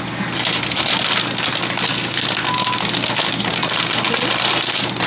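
Rapid crinkling and rustling of a plastic food packet being handled and shaken out over a bowl, starting about half a second in and stopping near the end.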